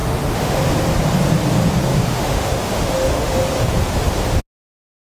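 Loud, steady rushing noise with a deep rumble underneath and a faint steady hum. It cuts off suddenly near the end.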